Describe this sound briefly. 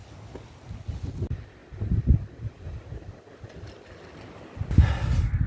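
Wind buffeting the microphone in irregular gusts, a low rumbling noise with no steady tone.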